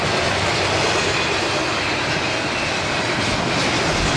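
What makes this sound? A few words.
freight train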